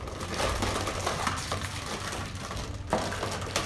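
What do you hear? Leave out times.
Clear plastic wrapping crinkling and crackling as it is handled and pulled open.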